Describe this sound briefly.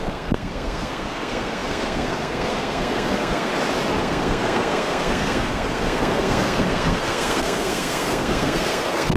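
Waves crashing and wind buffeting the microphone.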